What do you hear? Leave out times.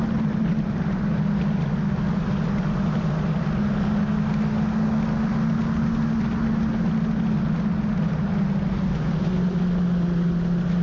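Motorcycle engine running at a steady cruise, heard through heavy wind and road noise on the bike-mounted camera.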